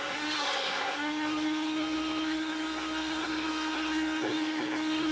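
Small electric blender motor running steadily at high speed, grinding eggshells into powder, with a rattly hiss over the hum; the pitch steps up slightly about a second in.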